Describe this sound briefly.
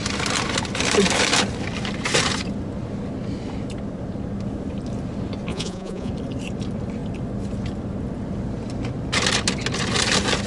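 Paper fast-food bag and burger wrapper crinkling and rustling in irregular bursts as hands dig through them.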